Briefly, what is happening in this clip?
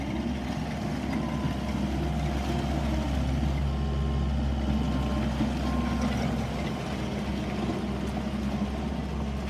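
2017 Takeuchi TL8CRN tracked skid steer running.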